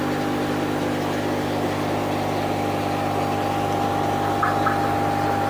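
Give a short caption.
Aquarium pump humming steadily, with scattered light clicks.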